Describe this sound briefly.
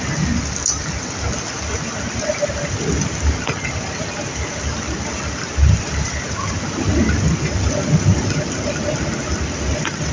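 Steady rain falling, with a few short sharp ticks of drops striking close by and low irregular bumps underneath.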